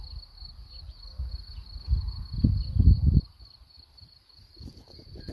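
An insect trilling steadily in a high, rapidly pulsing chirp, with low buffeting on the microphone that is loudest around the middle and drops away a little past halfway.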